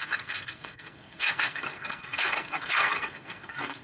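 Plastic trading-card pack wrapper crinkling and tearing as it is opened by hand. It comes in a few short rustling bursts, loudest about one and a half, two and a half and three seconds in.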